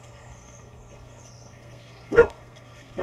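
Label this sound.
dog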